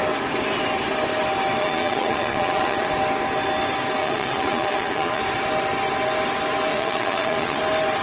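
Farm tractor engine running steadily as it tows a hay wagon, heard from the wagon just behind it: an even drone with a constant pitch.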